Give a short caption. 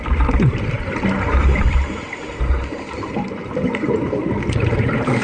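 Underwater sound of a scuba diver breathing through a regulator.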